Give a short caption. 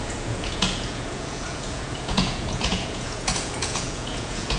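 Typing on a computer keyboard: irregular, spaced-out key clicks over steady background room noise.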